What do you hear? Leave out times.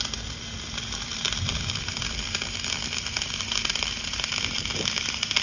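Dual-shield flux-core welding arc burning steadily: a continuous crackling sizzle with fine popping spatter as the bead is run.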